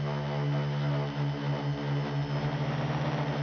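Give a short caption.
A 450-size quadcopter's four Multistar 2212 920kv brushless motors spinning 10x4.5 props in flight, heard from a camera on the airframe: a steady droning hum with a fast, even wavering beat.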